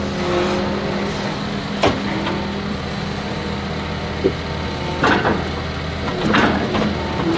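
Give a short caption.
Skid steer engine running steadily.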